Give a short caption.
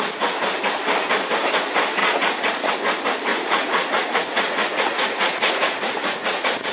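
Steam train running, heard from an open carriage window.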